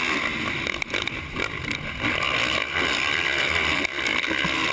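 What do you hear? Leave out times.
Motocross bike engines racing at full throttle, heard from an onboard camera on a 450-class dirt bike. The rider's own engine is loudest, its note climbing and dropping as it revs and changes gear, with the other bikes of the pack close around it.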